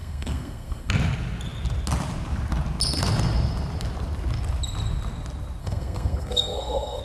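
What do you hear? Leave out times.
A futsal ball being kicked and bouncing on a wooden sports-hall floor, several sharp knocks echoing in the large hall. Short high sneaker squeaks on the floor come several times as players turn and run.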